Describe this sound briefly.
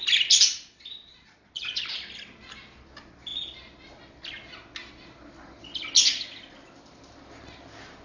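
Caged pet budgerigars chirping and squawking.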